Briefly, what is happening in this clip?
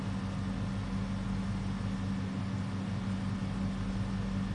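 A steady low hum at an even pitch and level.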